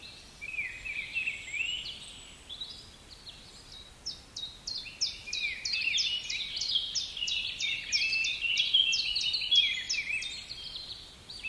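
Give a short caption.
Songbirds singing.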